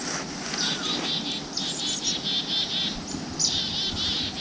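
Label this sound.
songbird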